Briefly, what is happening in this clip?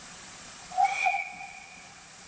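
Steam hissing steadily from a Great Western tank locomotive.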